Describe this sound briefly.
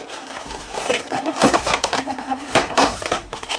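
Unboxing noise from a cardboard toy box and its plastic packaging: irregular rustling, scraping, crackling and knocking as the plastic toy cash register is freed from its fasteners and lifted out.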